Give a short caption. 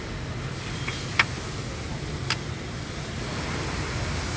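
Scattered clicks and knocks of hand work on a Tata Tigor's opened door shell and window mechanism, with rustling of the door's plastic vapour-barrier sheet, over a steady low hum.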